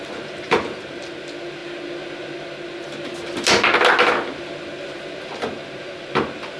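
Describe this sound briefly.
Table football play: sharp knocks of the hard ball striking the plastic players and the table, with clacks of the rods.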